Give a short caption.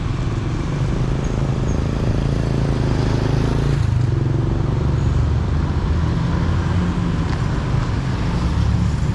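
Street traffic ambience: a steady low rumble of road traffic.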